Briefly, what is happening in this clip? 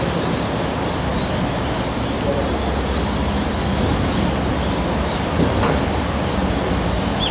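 Diesel railcar engine running with a steady low hum that grows louder.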